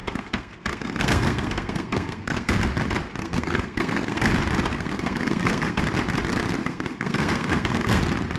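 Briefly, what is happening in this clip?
Closing fireworks display.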